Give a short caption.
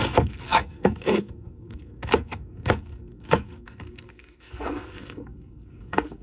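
A kitchen knife chopping an onion on a plastic cutting board.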